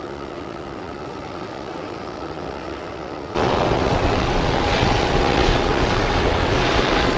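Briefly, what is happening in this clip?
Stewart & Stevenson GT35 towbar aircraft tug's engine running steadily as it drives off pulling its empty towbar.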